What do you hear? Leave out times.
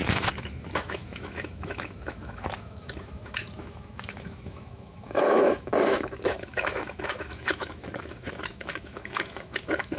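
Close-miked mouth sounds of a person eating spicy tteokbokki rice cakes and noodles.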